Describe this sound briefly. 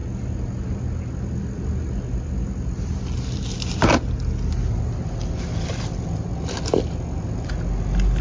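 Toy cars clacking as a hand picks them out of a plastic tub.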